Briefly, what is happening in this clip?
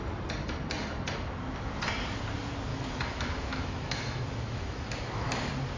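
Repair-shop sounds: irregular metallic clinks and knocks of tools and parts being handled, over a steady low hum.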